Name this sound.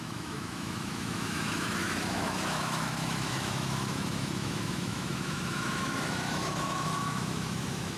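vehicle engine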